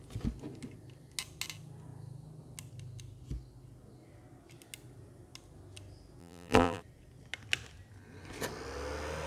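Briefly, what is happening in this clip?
Scattered button clicks and handling knocks on a handheld mini fan.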